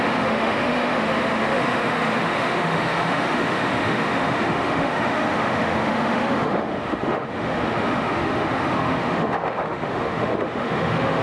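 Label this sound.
tractor engine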